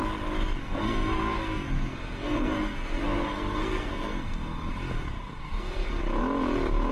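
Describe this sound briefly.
Dirt bike engine running under way, its pitch rising and falling again and again as the throttle is opened and closed.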